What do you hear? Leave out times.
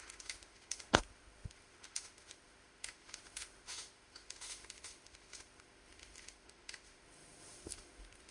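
Computer keyboard typing in irregular runs of keystrokes with short pauses between them, fairly quiet.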